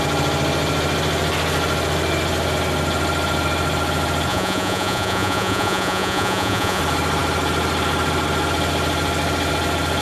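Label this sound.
knife grinder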